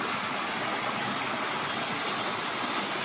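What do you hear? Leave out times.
Mountain valley stream.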